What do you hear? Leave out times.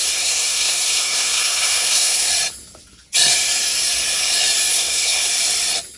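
Small compressed-air paint spray gun spraying: first a quick run of short bursts of hiss.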